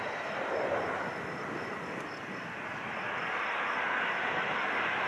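Business jet engines: a steady jet roar with a thin high whine, growing a little louder in the second half.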